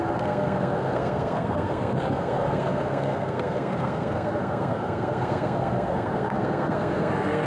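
Steady vehicle engine noise heard from inside a vehicle's cabin, with one sharp click about six and a half seconds in.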